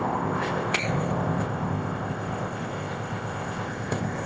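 A single sharp, ringing clink of a steel axe head striking a small steel piece on an anvil about a second in, with a lighter tap near the end, over a steady low workshop hum.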